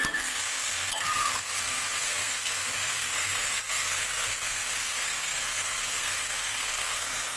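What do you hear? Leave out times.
Mixed vegetable curry sizzling steadily in an open metal wok as the vegetables cook through.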